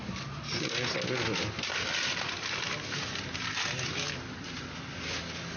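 Wrapping paper crinkling and rustling in repeated bursts as a lavash dürüm is rolled up in it by hand.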